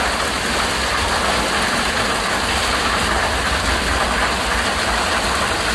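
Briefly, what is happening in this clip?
Hailstorm: hailstones and rain falling steadily on stone paving, a dense hiss of countless small hits.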